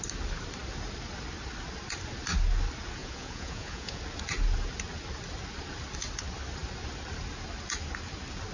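Small sharp clicks of a hook pick working the pins of Harry Bow's Chicane, a brass challenge lock held under tension: about eight separate clicks spread over ten seconds, the loudest around two and seven and a half seconds in.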